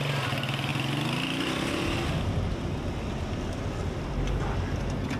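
A motorcycle engine running and revving up as it pulls away, its pitch rising over the first two seconds; then a steady low rumble of engine and road noise from inside a moving car.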